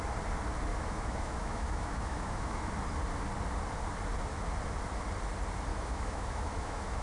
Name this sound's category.
Soundscapes > Nature